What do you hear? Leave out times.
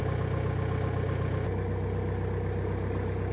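Narrowboat's engine running steadily as the boat cruises along the canal, heard from on board; the engine note shifts abruptly a few times.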